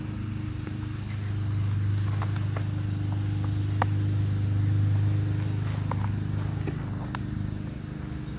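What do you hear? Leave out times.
A steady low machine hum, swelling and easing slightly in level, with sparse soft crackles and ticks of hands digging and sifting through potting soil in a plastic container as sweet potatoes are pulled out.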